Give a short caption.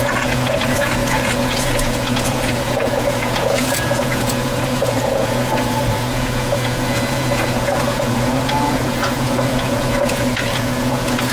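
Irregular light taps and scratches of a painting tool dabbing oil paint onto a canvas, laying on highlight touches, over a steady low hum.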